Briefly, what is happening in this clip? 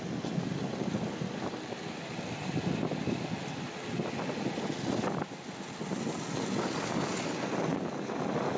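Wind rushing over a phone's microphone with the rumble of inline skate wheels rolling on asphalt, getting steadily louder as the skater picks up speed downhill.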